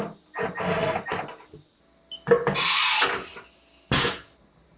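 Cordless screwdriver driving screws into a sheet-metal way cover in several short bursts over the first two seconds. A longer rush of noise follows about halfway through, then a sharp knock near the end.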